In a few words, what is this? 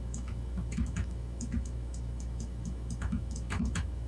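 computer keyboard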